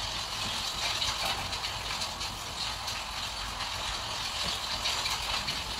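Fine paintbrush dragging across rough watercolor paper in short strokes: a faint, scratchy brushing with small irregular swells.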